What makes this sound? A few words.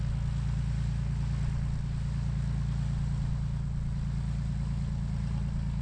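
aircraft engine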